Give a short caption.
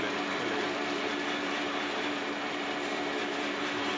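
Laundry soap mixing machine running steadily, its vertical stirring arms churning soap paste in a concrete tank: a constant mechanical noise with a steady hum.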